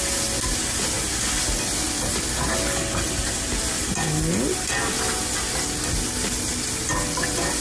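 Diced onions and bacon sizzling in oil in a hot nonstick skillet as they are stirred with a slotted spatula. Near the end there are a few sharp clicks of the spatula against the pan.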